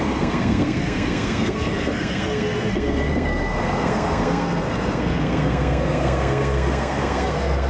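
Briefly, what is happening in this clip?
JR Kyushu KiHa 47 diesel railcar passing slowly at close range, its diesel engine running loudest as it goes by, with wheels squealing on the curves and points.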